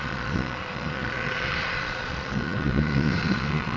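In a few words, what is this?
tractor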